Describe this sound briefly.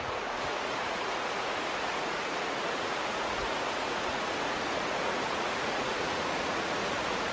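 Steady, even rush of a fast-flowing stream.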